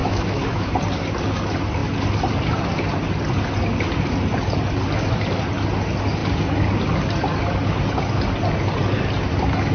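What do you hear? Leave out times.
Rainwater running and trickling steadily off the roof after a heavy cloudburst, with a steady low hum underneath.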